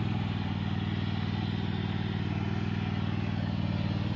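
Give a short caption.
Riding lawn mower's engine running steadily under load as it drags a weighted disc harrow through the dirt.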